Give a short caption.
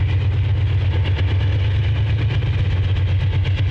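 Two GE diesel-electric freight locomotives pulling a train: a loud, steady, deep engine rumble with an even pulse.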